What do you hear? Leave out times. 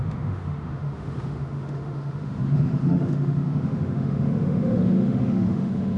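Engine and exhaust of a camouflaged next-generation Ford F-150 Raptor prototype pulling away under throttle, a deep running note whose pitch climbs and falls as it accelerates.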